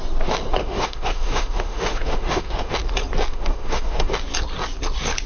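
Close-miked chewing of a mouthful of black and white sesame seeds with yogurt: dense, rapid crunching crackles. A metal spoon scrapes against the glass cup as it scoops more seeds.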